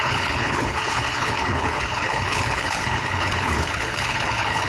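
Countertop blender running at full speed, its blades chopping a wet mix of onion, garlic, ginger, cinnamon bark and star anise in water into a spice paste, with irregular knocks and cracks of hard pieces against the blades and glass jar.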